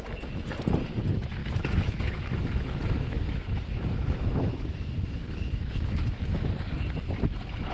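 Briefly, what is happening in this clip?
Wind buffeting the microphone and tyres rumbling over a rough mountain trail as a Specialized Turbo Levo electric mountain bike rides along, with frequent clicks and rattles from the bike.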